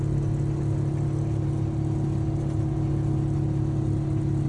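Side-by-side UTV engine running at a steady speed while driving, heard from the cab as a constant hum.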